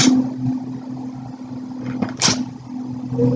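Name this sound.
toy packaging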